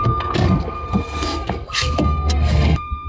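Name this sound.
car interior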